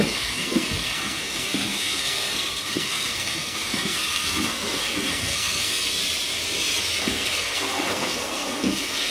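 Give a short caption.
Battery-powered TrackMaster toy trains running on plastic track: a steady whirring hiss of their small motors, with scattered clicks and knocks from wheels and track.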